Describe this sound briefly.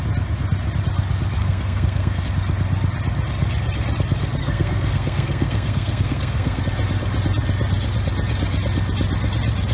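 GE AC44CW diesel-electric locomotive's V16 engine working hard as it passes, a loud steady low rumble. It is running rich and blowing black smoke, which the uploader puts down to its turbochargers not working.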